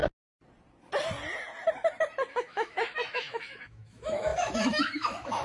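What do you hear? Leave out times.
Dog barking mixed with laughter and excited voices.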